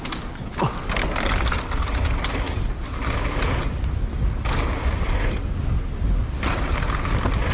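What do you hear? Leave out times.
Mountain bike descending a dirt trail, recorded on an action camera: wind buffets the microphone in a heavy low rumble, with tyre noise and the frame rattling and knocking over bumps.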